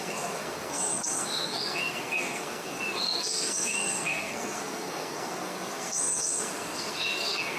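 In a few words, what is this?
bird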